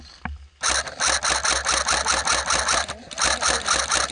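Airsoft electric rifle firing on full auto: a rapid, even stream of shots with the gearbox cycling. It fires one burst of about two seconds, stops briefly, then fires a second long burst. A few separate knocks come just before the first burst.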